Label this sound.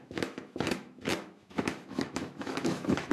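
rolling pin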